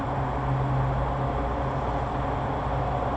The University of Texas at Austin, Austin, TX, USA - UT Chilling Station No. 7
Recorded during the construction of UT's 7th Chilling Station for the upcoming Medical School. Equipment: Marantz PMD661 and a stereo pair of DPA 4060's.
29 June